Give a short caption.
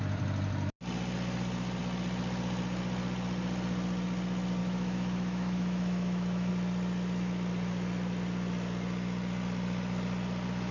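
Wisconsin four-cylinder gas engine of a Clipper concrete saw running steadily.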